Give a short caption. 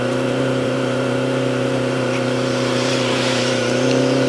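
Steady mechanical hum made of several pitched tones.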